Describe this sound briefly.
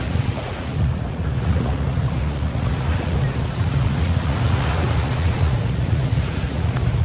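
Gentle Gulf surf washing ashore.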